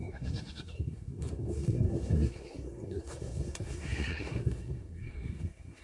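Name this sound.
goat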